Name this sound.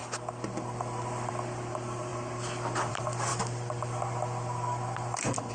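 jukebox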